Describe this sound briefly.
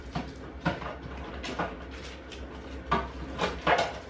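Household items being handled and put away in kitchen cupboards: irregular knocks, clicks and clatters of cupboard doors and objects being set down, over a steady low hum.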